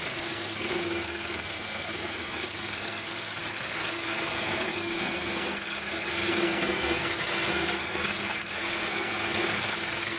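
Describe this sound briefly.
Electric hand drill running steadily as the drive motor of a homemade wood lathe, with a hand chisel scraping the spinning wooden workpiece. The high cutting noise rises and falls as the tool is worked along the wood.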